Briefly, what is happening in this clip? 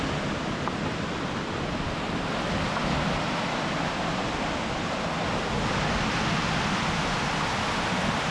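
Steady rushing of a mountain stream, an even roar of water.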